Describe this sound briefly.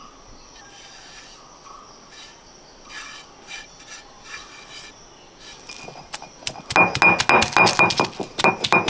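Stone roller rubbed back and forth on a flat grinding stone (ammikallu), grinding grated coconut and red chilli into a coarse paste: a fast run of gritty scraping strokes.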